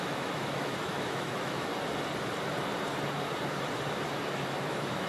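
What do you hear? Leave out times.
Steady hiss with a faint low hum from trains in a railway station: a steam locomotive drifting slowly in, and an electric train standing close by.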